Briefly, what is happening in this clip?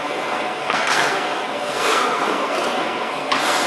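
A hockey goalie's skate blades scraping and cutting on the ice as he pushes and stops.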